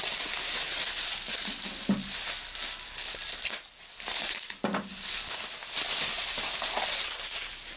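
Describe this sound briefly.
Packaging being unwrapped by hand: a continuous crinkling and tearing rustle, broken by a few sharp clicks and short pauses.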